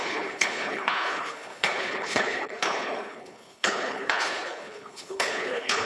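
Hand hammer striking the steel of a Panzer IV tank chassis part, about a dozen blows at roughly two a second with short pauses, each one ringing briefly. The blows are knocking a stuck, corroded part loose.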